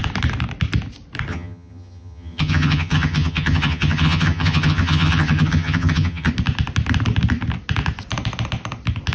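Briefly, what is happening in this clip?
Typing on an Ikki Aurora R2 custom mechanical keyboard with lubed JWICK Black linear switches, a polycarbonate plate and doubleshot ABS keycaps.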